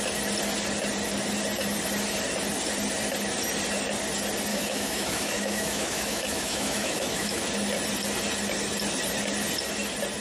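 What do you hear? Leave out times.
Aluminium aerosol can printing line running: a steady machine hum with a constant scatter of light metallic clicks and clinks as cans move along the chain conveyor and onto the mandrels.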